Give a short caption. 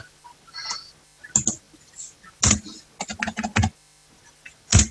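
Computer keyboard typing: irregular keystrokes in short runs with pauses between them.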